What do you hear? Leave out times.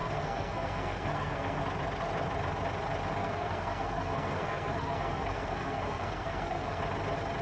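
Diesel engine of a railway engineering train idling steadily, a constant drone with a steady hum above it.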